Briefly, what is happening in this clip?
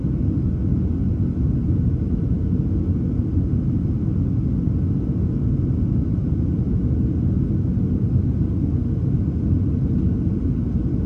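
Steady in-flight cabin noise inside a Boeing 737-700: an unbroken low rumble of airflow and the CFM56-7B engines, with a faint steady tone above it.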